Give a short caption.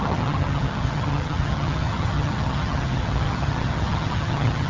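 Steady outdoor background noise: a low, uneven rumble with a hiss above it, and no distinct events.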